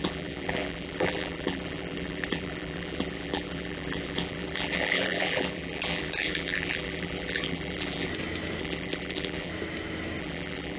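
Small glass jar being filled with apple puree and closed with a lid. Faint scattered clicks of utensil and lid against glass, with a louder scraping sound lasting about a second, about four and a half seconds in.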